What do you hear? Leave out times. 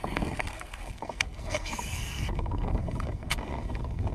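Rumbling handling noise and water movement aboard a fishing kayak, with scattered clicks and scrapes.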